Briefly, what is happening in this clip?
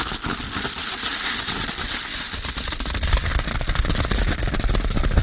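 Lit wooden matches burning close to the microphone, a steady crackling hiss with a few sharp ticks.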